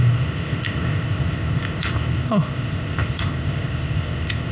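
Steady low hum with a few light, sharp clicks scattered through it, and a brief squeak falling in pitch about halfway through.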